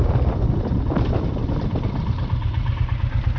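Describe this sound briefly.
Motorcycle engine running on the move, with heavy wind noise on the microphone.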